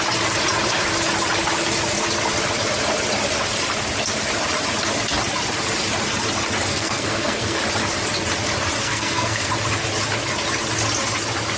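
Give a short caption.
Water steadily trickling and pouring into an outdoor hot-spring bath, with scattered small drips.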